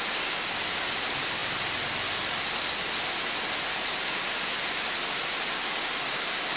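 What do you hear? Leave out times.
Steady rain falling, an even unbroken hiss with a few faint drip ticks.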